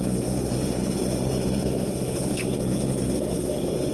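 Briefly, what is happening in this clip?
A motor engine running steadily with a low, even hum, with a few short sharp clicks over it.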